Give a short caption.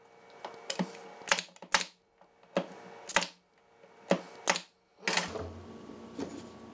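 Scattered clicks, knocks and clatter of wooden blocks and metal bar-clamp parts being handled and set down on a workbench.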